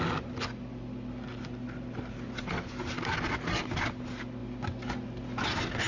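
Cardboard box flaps being pried open by hand: scraping and rubbing of cardboard, with scattered sharp clicks. The loudest click comes about two and a half seconds in, and two more come near the end.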